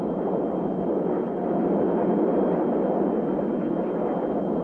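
Steady jet engine noise from a pair of Fairchild Republic A-10 Thunderbolt II attack aircraft flying over, driven by their twin General Electric TF34 turbofans.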